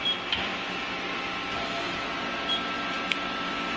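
Steady hum of a CNC lathe, with a few short high beeps and a couple of light clicks as keys on its control panel are pressed.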